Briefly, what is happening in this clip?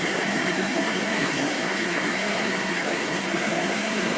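Polystyrene foam sheet extrusion line running: a steady, even machine drone with a few held tones over a constant hiss.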